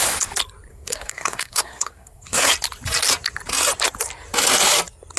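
Miniature trowel scraping wet cement mortar in a small metal dish and spreading it on a sandy surface: a series of short, gritty scrapes and clicks.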